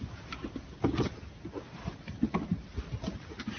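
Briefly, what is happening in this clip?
Big cats (jaguars and a leopard) play-fighting, giving short grunts and growls in irregular bursts, among the knocks and scuffles of their paws on the paving.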